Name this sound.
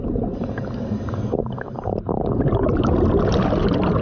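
bubbles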